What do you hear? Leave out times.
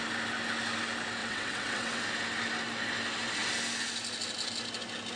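Bandsaw running and cutting through a thick slab of figured maple, a steady motor hum with the blade's rasp through the wood.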